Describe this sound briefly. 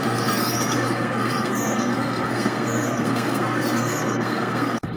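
Steady whirring of a cold room's refrigeration fans, with a plastic bag of agar plates crinkling as it is handled.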